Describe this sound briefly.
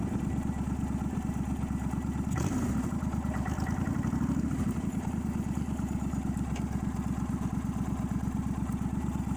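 Motorcycle engine running steadily, its pitch rising and falling a few times as it revs.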